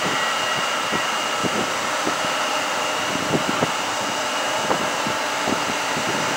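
EP20 electric locomotive standing with its cooling fans running: a steady rushing hum with a thin, high, steady whine over it, and scattered faint clicks.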